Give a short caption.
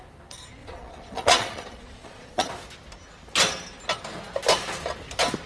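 Galvanised steel sheep turning crate clanking as it is locked and tilted.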